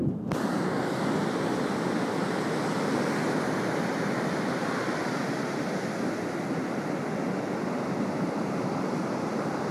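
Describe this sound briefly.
Steady wash of ocean surf and wind on a beach.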